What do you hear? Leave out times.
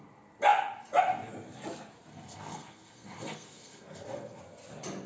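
Street dogs barking.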